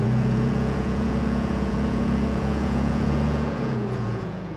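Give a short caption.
John Deere 310G backhoe loader's diesel engine running hard as the front bucket pushes dirt.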